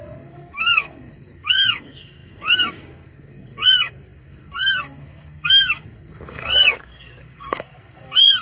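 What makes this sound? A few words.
kitten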